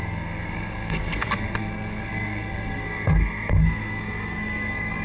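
Steady helicopter cabin drone of the engine and rotor in flight, with a few short sharp pops, two louder ones about three and three and a half seconds in.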